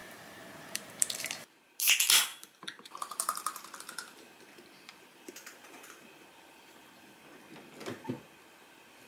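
Chopsticks clicking lightly on a ceramic plate. After that, beer is poured from a can into a glass: a loud hissing rush as the pour begins, then splashing and fizzing that trails off.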